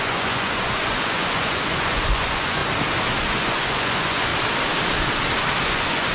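Steady rushing of a mountain stream, an even hiss with no break, and a soft low thump about two seconds in.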